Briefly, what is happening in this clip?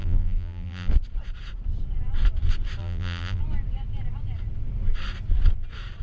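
A boat hull and engines heard from inside the cabin in rough seas: a constant deep rumble.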